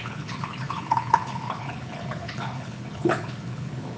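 Water pouring from a filter pitcher into a glass measuring cup: a faint trickling stream with a wavering pitch as the cup fills, easing off past the middle.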